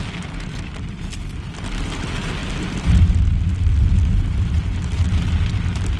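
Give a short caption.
Rain falling steadily on a pickup truck's camper shell, heard from inside, during a severe thunderstorm.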